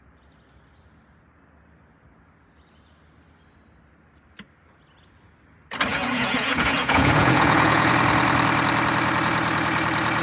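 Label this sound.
bus engine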